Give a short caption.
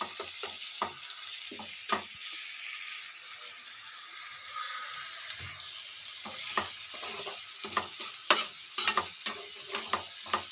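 Ginger, green chili and poppy-seed paste sizzling in hot oil in a frying pan, with a metal spatula scraping and clicking against the pan as it is stirred. The paste is being fried until the raw smell of the ginger goes.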